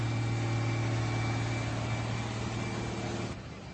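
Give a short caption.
Fire engine's diesel running at a low steady speed.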